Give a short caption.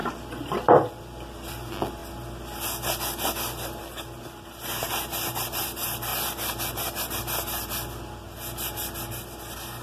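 A cloth rubbing Danish oil into a small wooden lucet, a soft scratchy wiping in stretches.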